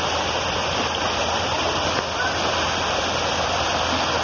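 Shallow river water rushing steadily over rocks and small rapids.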